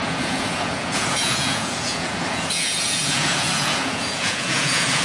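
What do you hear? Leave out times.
Intermodal freight train rolling past, its double-stack container cars and trailer-carrying flatcars running on steel wheels: a steady rumble and rattle with irregular clacks from the wheels over the rail.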